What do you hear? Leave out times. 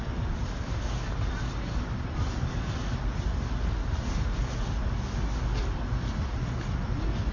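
Steady low rumble with faint irregular rustling: wind and handling noise on a hand-held phone microphone carried while walking outdoors.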